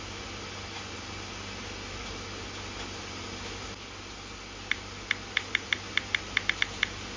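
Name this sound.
phone keyboard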